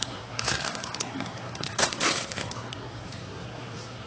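Plastic snack packets crinkling and rustling as they are handled and put into a shopping cart, in a few short bursts, the loudest about two seconds in, over a steady low hum.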